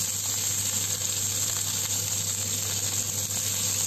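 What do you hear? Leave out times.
Long beans stuffed with minced pork frying in oil in a pan.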